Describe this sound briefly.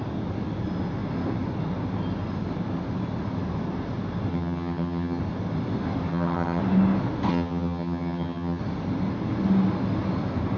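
VIRM double-deck electric train running at speed, heard from inside the driver's cab: a steady rumble of wheels on the rails with a constant hum from the traction equipment, broken by a few short clicks.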